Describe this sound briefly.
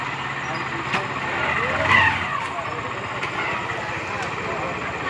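Outdoor field ambience at a busy night-time temple festival: a steady din of mixed voices and background noise.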